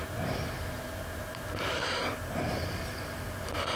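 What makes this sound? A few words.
breathing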